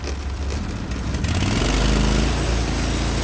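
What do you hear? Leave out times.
Engine of a Norwood HD36v2 portable bandsaw mill running steadily.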